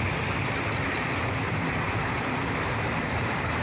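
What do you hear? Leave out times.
Steady, faint outdoor background hiss, with a few faint short high-pitched chirps and a couple of small clicks.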